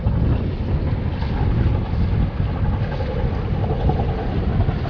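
Wind buffeting the microphone in a rough, gusty rumble, over the wash of choppy water against a small sailboat's hull as it sails.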